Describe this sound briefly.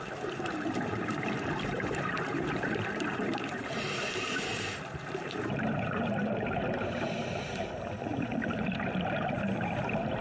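Underwater bubble noise from a scuba diver's breathing: exhaled bubbles rushing and gurgling.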